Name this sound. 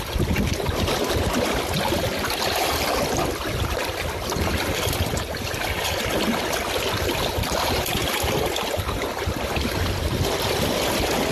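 running water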